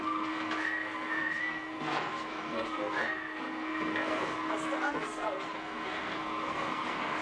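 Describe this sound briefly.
A person whistling a few drawn-out, sliding notes, with background voices, a steady hum and a few knocks of things being handled.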